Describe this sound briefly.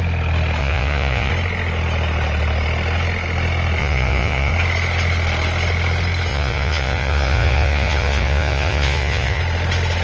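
John Deere tractor's diesel engine running steadily under load as it pulls a tillage implement through dry soil.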